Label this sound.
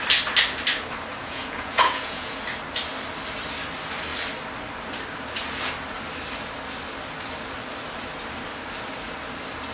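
paintbrush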